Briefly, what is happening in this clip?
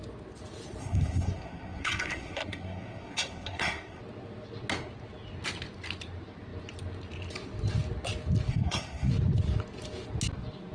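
A metal spoon clicking and tapping against ceramic bowls in scattered sharp taps, with soft low rustling as raw shrimp, herbs and egg are stirred together and scooped out.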